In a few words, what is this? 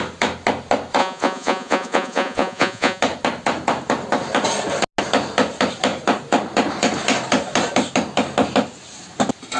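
tile tapping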